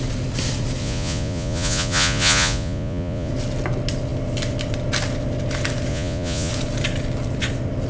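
Fresh thyme sprigs and parchment paper rustling and crackling faintly as hands arrange the herbs around a lamb shoulder. There is a short burst of louder rustling about one and a half seconds in, then scattered light crackles, over a steady low hum.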